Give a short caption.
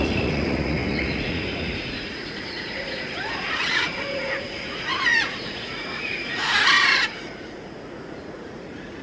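Sea surf washing on a beach, heard as a steady rush with wind on the microphone, under small birds chirping.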